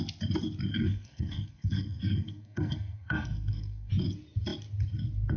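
Stone pestle grinding a wet yellow spice paste in a stone mortar (Indonesian ulekan and cobek): rhythmic scraping strokes about twice a second, with a few sharp knocks of stone on stone.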